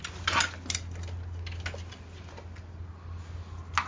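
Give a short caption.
A Shiba Inu pawing and scrabbling at its wooden doghouse and half-door.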